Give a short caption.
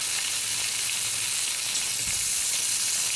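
Chicken thighs sizzling in hot oil in a skillet.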